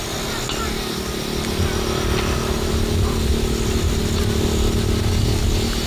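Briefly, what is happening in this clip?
Small motorbike engine running with a low rumble and a steady hum, growing louder.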